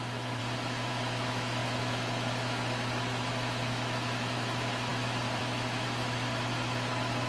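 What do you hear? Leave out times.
Soldering fume-extractor fan running with a steady hum and hiss.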